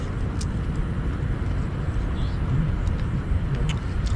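Steady low outdoor rumble with no voices, broken by a few brief light clicks.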